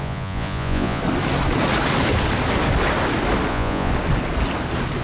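Sea waves washing and breaking against shoreline rocks, with wind buffeting the microphone; the wash swells up about a second in.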